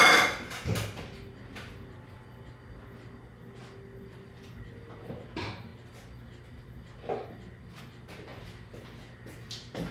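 Kitchen containers and utensils knocking on a countertop: a loud short clatter at the start, a second knock about a second in, then a few lighter knocks.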